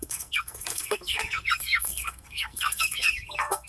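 A flock of Red Ranger broiler chickens, about seven weeks old, clucking. Their many short calls drop in pitch and overlap several times a second.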